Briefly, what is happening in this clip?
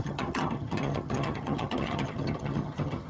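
Irregular light clicks, taps and rustles from a flat steel bracket being held and shifted against a van's sheet-metal rear door, over a low rumble.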